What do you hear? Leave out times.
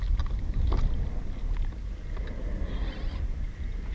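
Wind buffeting the microphone and water lapping against a kayak's hull, with scattered light clicks and knocks from fishing rods and gear being handled.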